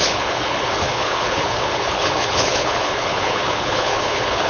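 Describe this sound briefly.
A few light, sharp clicks and taps as hands handle a peeled onion on a wooden cutting board, over a steady background hiss and low hum.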